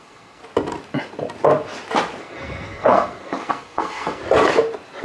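A thick poplar board and a masonite planer sled being handled and set in place: irregular wooden knocks and scrapes, the loudest about two and a half seconds in.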